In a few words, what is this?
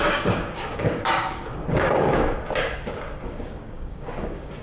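motorcycle bodywork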